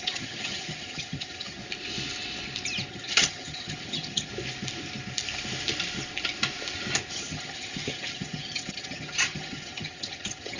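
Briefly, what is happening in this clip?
Lions lapping water at a water hole: irregular, scattered wet clicks and splashy ticks, some louder than others, over a faint steady hum.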